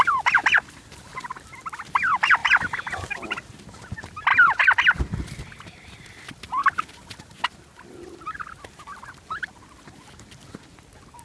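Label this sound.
turkey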